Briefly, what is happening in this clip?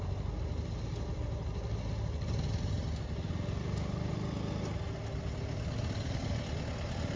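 KTM RC sport motorcycle engine running under way, with wind noise on a helmet-mounted microphone.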